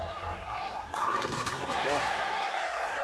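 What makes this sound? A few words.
bowling ball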